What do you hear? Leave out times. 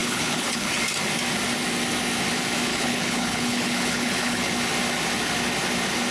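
Under-floor machinery of a railway coach running.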